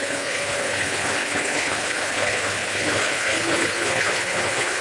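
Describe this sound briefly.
An 87 cc air-cooled model V12 engine on methanol–nitromethane fuel, running and revving up and down.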